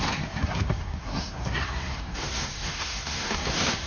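Plastic trash bags and cardboard boxes rustling, with irregular knocks as items are shifted about in a dumpster.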